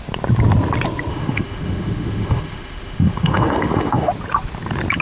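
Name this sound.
water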